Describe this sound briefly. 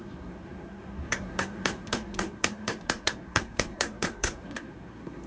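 Hammer taps, metal on metal, driving the old needle bar bushing out of a Juki industrial sewing machine head.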